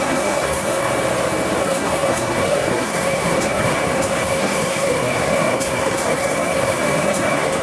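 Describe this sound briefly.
Spray rig for spray-applied waterproofing: a pump or compressor running loud and steady under the hiss of material forced through the hose nozzle.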